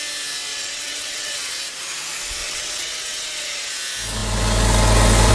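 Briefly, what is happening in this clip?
Angle grinder with a sanding disc working a knife's oak handle, a steady high whine with a grinding hiss.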